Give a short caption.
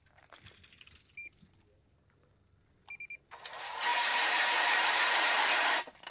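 Battery-powered electric ice auger spinning up and drilling into lake ice.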